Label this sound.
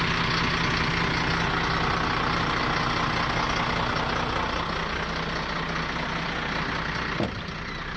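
truck engine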